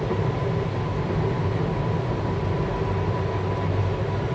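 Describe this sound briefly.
Steady drone of a car driving through a road tunnel, its engine and tyre noise heard from inside the cabin. A faint steady high tone runs through it.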